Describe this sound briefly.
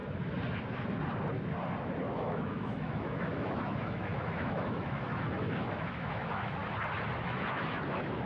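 Alpha Jet trainers taking off one after another.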